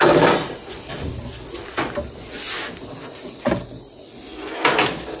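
A few separate sharp knocks and clicks of objects being handled, the loudest just after the start, with quieter ones spread through the rest.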